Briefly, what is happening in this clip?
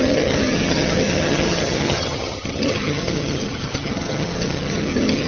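Off-road motorcycle engines running, their pitch rising and falling with the throttle.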